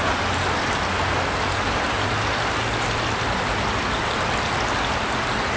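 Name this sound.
creek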